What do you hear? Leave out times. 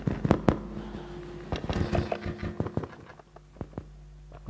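Paper handling at a lectern.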